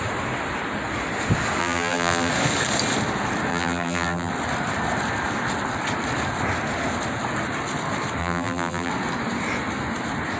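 Steady downtown street traffic noise from cars passing, with one brief knock about one and a half seconds in.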